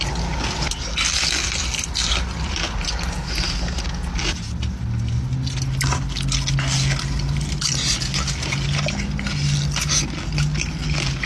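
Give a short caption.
Close-up biting and chewing of crispy fried hot-chicken tenders dipped in ranch.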